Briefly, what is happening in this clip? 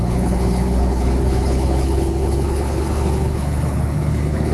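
A 550 bhp Volvo lorry's diesel engine heard from inside the cab, running under way through a straight-through exhaust with a deep, steady drone.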